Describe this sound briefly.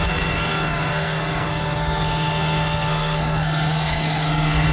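Cordless drill driving a drill-pump attachment, running steadily as it sucks water up a hose out of a flooded water meter box.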